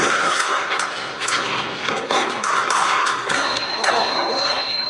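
Épée blades clashing and clicking against each other with quick footwork on a gym floor. About three and a half seconds in, a steady high tone from the electric scoring box sounds and holds, signalling a touch.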